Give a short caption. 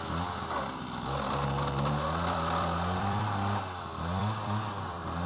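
Two-stroke chainsaw fitted with a Log Wizard planer head, running under load as it shaves out the inside of a Douglas fir log; the engine's pitch rises and falls as the cutter bites into the wood.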